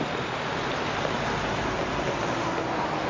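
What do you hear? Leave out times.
Steady road traffic noise from cars and trucks driving past.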